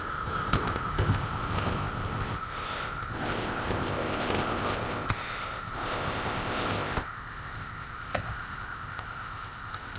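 Steel kitchen tongs clicking and rattling against a gas stove grate while a lump of charcoal is held in the burner flame to light it, with several seconds of hissing through the middle.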